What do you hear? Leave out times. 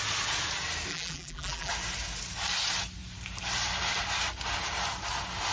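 Hands brushing across the blades of an artificial grass sample.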